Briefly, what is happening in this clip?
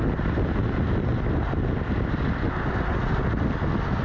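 Steady rushing noise of wind on the microphone and tyre roar from the Kugoo G-Booster electric scooter's knobbly tyre rolling on tarmac.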